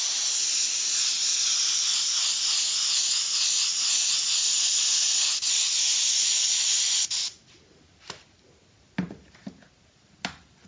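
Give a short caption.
Siphon-feed airbrush hissing steadily as it sprays paint onto a T-shirt.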